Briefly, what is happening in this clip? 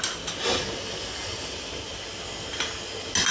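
Metal cookware and utensils being handled: a few sharp clinks and knocks with a short ring.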